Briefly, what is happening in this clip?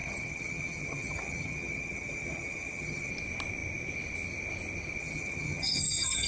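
Crickets chirping steadily in the background, with handling sounds from unpacking.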